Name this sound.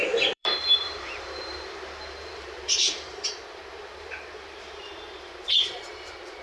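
parakeet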